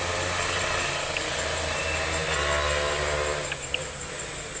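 Low steady engine hum with a fainter pitched drone that swells around the middle and fades out near the end. A high steady insect trill and a few light rustling clicks sit under it.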